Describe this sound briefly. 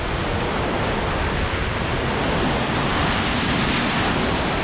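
Pacific Ocean surf washing into a rocky canyon.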